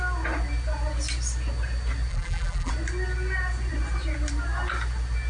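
Orthodontic debonding pliers popping metal braces brackets off the teeth: a few sharp, separate clicks over a steady low hum.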